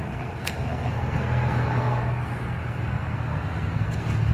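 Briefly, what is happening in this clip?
Steady low hum of an idling car engine.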